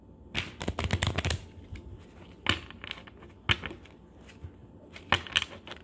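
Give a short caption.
A deck of playing cards being shuffled by hand.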